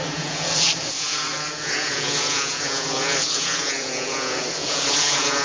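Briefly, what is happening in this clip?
Several 270 micro sprint racing engines running on a dirt oval, their pitch rising and falling as they accelerate and lift through the turns.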